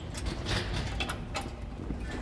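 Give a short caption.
Metal clicking, knocking and rattling of a chain hoist and engine-stand hardware as a jet engine is handled and positioned.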